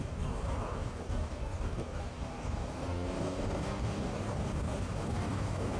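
Triumph Explorer's three-cylinder engine pulling under acceleration during an overtake, its pitch rising for about two seconds around the middle, over heavy wind rush on the helmet microphone.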